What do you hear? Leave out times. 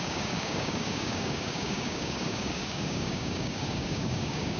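Ocean surf breaking and washing up the shoreline, a steady rushing that swells and eases, with wind rumbling on the microphone.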